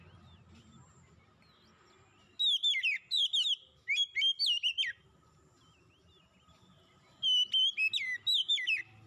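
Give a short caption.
Oriental magpie-robin singing.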